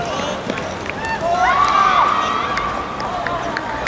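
Players' and onlookers' voices calling out after a penalty goes in, with one long raised shout starting about one and a half seconds in.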